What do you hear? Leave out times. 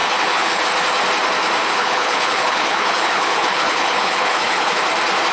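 Milling machine face-milling the deck of a 1.9 TDI aluminium cylinder head: a steady, even cutting noise as the cutter skims the gasket face flat.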